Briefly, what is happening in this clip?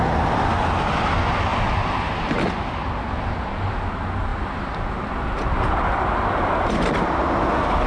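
A freight train runs past on the track alongside.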